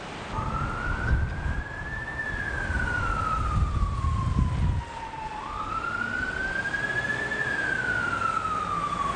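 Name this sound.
siren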